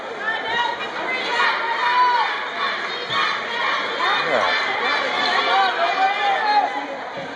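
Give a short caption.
Basketball bouncing on a gym's hardwood floor during play, under a steady mix of many voices shouting and talking from players and spectators.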